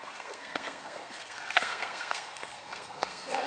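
Footsteps walking on stone paving, soft scuffs with a few sharper taps.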